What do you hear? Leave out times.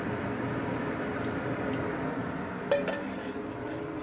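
Beaten egg with chopped basil frying in hot oil in a nonstick wok.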